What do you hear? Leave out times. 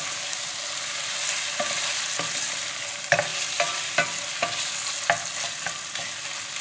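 Beef cubes and onions with tomato and pepper paste sizzling as they fry in a stainless steel pot.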